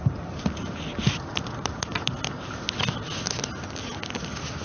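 Irregular light clicks and rustles of something being handled close to the phone's microphone inside a parked car, over a faint steady hiss.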